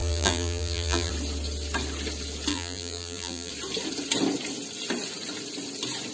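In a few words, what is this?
cooking sauce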